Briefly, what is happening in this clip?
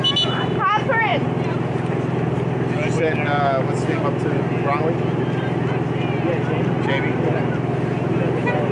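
Distant shouts and calls from players and spectators at an outdoor soccer match, over a steady low rumble.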